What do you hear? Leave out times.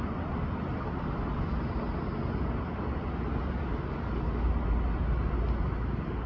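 Steady low outdoor background rumble with no distinct event.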